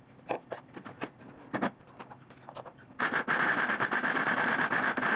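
A spatula scraping and tapping against a bowl and plastic blender jar as wine-soaked dried fruit is spooned in, then a Mondial Turbo blender switches on about two-thirds of the way in and runs loud, grinding through the thick, heavy fruit-and-wine mixture.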